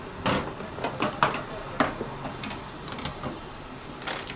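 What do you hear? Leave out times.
Scattered light clicks and knocks of tableware being handled.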